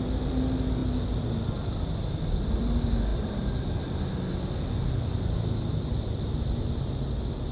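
Outdoor summer ambience: a steady, high-pitched insect drone over a low rumble of distant traffic.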